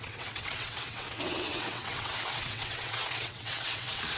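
Gift wrapping paper crinkling and rustling as fingers pick at it. The sound is faint and comes in irregular swells, with a little tearing.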